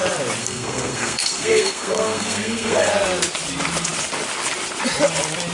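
Hikers' voices, indistinct and drawn out, with no clear words, and a few sharp clicks.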